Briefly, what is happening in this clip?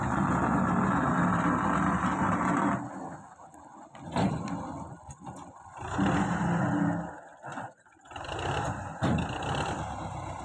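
Diesel tractor engine running and revving up and down repeatedly while it works a front-end loader.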